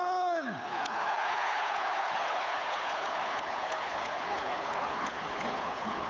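A man's shouted word into a microphone, held and falling away in the first second, then a large stadium crowd cheering steadily for about five seconds.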